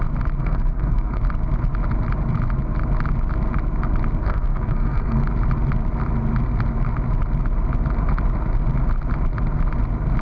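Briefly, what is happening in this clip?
Honda PC800 Pacific Coast motorcycle's V-twin engine running at a steady cruise, mixed with wind rushing over the microphone. The sound is loud and even throughout.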